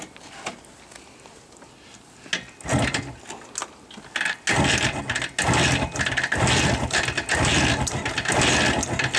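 Jawa twin-cylinder two-stroke motorcycle engine being started: a few knocks, then it catches about five seconds in and runs loud and uneven. It is firing on one cylinder only, on old spark plugs, after standing unused.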